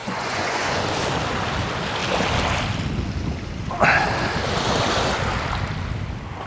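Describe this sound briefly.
Small waves washing and breaking on a shingle shore.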